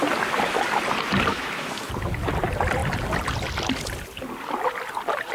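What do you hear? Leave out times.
Canoe paddling on calm water: irregular paddle strokes splashing and dripping, with low wind rumble on the microphone at times.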